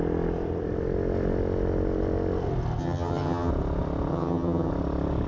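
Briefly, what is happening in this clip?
Motorcycle engine running on the road. Its pitch steps up and down several times as the rider changes speed.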